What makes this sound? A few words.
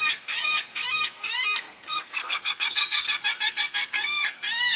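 seagull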